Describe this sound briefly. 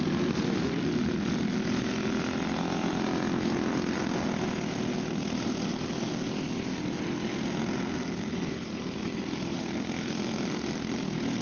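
Several dirt-track racing karts' small engines buzzing together as they race, the sound swelling and easing as the pack moves around the track.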